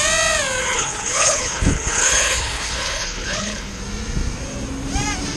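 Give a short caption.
Micro quadcopter's Racerstar 1306 brushless motors on a 3S battery, whining as it flies, the pitch swooping up and down with each burst of throttle.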